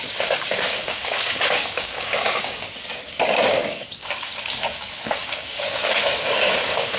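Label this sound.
bamboo poles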